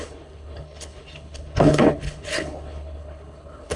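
White polystyrene foam casing being pulled out of a cardboard box and handled, with one sharp thump about two seconds in followed by a few short scraping rubs and faint clicks.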